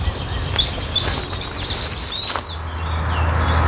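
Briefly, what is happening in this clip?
Songbirds singing outdoors, many short chirps and whistles.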